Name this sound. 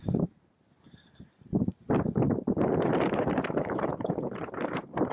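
horse hooves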